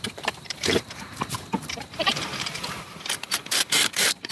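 Lug nuts clicking and clinking as a wheel is refitted, then a cordless impact wrench running in short quick bursts, about three seconds in, to snug the lug nuts down.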